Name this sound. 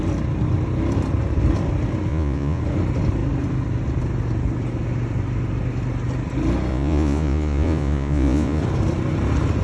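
ATV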